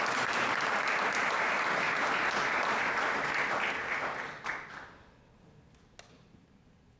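Audience applauding with dense clapping that thins out and dies away about five seconds in, followed by near quiet with a single faint click.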